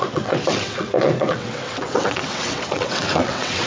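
A Bessey clamp being slid into the T-track of an aluminium guide rail and tightened onto plywood: a scatter of short clicks and knocks, metal and plastic on wood.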